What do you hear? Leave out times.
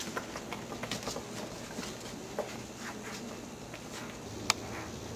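Eight-week-old Maltese puppies moving about and making small sounds, among scattered light clicks and scuffles.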